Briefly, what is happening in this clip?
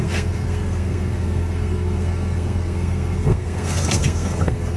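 Car engine idling, heard from inside the cabin as a steady low hum.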